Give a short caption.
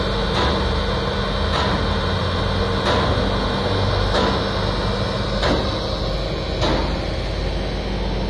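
Heavy trucks and machinery running steadily.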